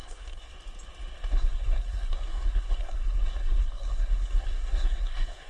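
Skateboard wheels rolling over asphalt: a steady low rumble that gets louder after a bump about one and a half seconds in.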